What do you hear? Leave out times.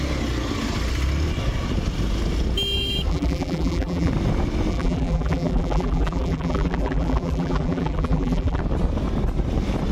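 Hero Xpulse 200 single-cylinder motorcycle engine running as the bike rides along, with heavy wind rush on the microphone.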